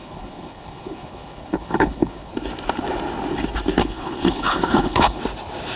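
Irregular clicks, taps and rustling close to the microphone, sparse at first and growing busier and louder from about one and a half seconds in, with no engine running.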